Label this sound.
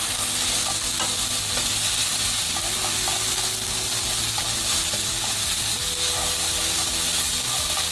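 frying food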